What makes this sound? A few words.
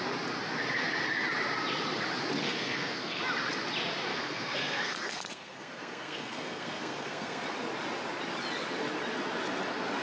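ambient noise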